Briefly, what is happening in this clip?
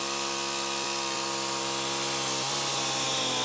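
Stihl chainsaw running.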